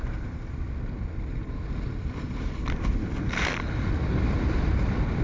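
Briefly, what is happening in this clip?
Wind rushing over the microphone and water hissing under a water ski towed at speed behind a motorboat, with four sharp hits of spray or chop along the way.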